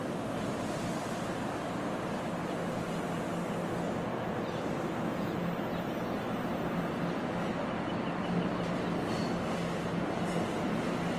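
NJ Transit Multilevel commuter train rolling past, a steady rumble of wheels on rail with a faint low hum underneath.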